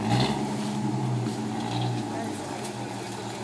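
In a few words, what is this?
car engine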